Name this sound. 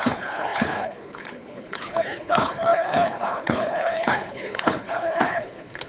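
group chant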